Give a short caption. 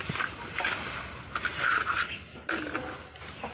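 Small objects being handled: rustling and scraping.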